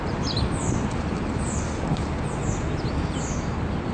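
A bird chirping, short high falling calls about once a second, over a steady low rumble.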